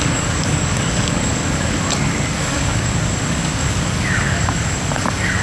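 Outdoor ambience: a steady high-pitched insect drone over a low steady rumble, with a few light clicks and two short falling chirps near the end.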